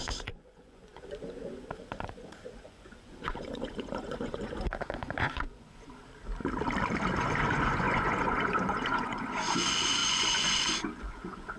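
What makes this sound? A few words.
scuba breathing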